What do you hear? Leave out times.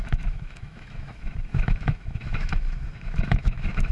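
Mountain bike running fast down a rough, stony trail: tyres rolling over gravel and roots and the bike rattling with frequent small knocks, under a steady rumble of wind buffeting the camera's microphone.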